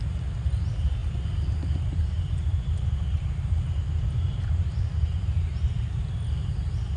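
Outdoor ambience: a steady low rumble with faint high chirps repeating every second or so.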